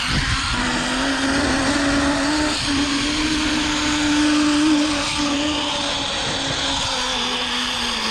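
Zip-line trolley pulleys running along the steel cable: a steady whine that creeps up in pitch through the first half, then sinks as the trolley slows toward the end. Wind rumbles on the microphone underneath.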